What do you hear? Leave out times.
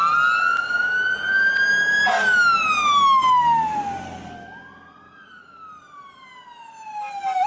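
Fire truck sirens: wails rising and falling in pitch.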